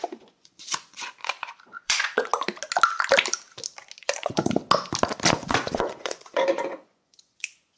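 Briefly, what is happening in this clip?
Clear slime being squeezed and pressed in the hands.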